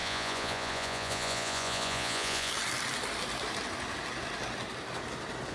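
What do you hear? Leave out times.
HO scale model train running past along the track.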